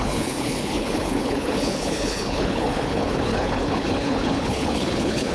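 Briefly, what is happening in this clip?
Freight cars rolling past close by: steel wheels on rail make a steady, loud rush.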